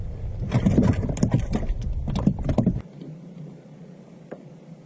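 Knocks and bumps of someone shifting about in a small fishing boat, over a low rumble. About three seconds in the rumble cuts off and it goes quieter.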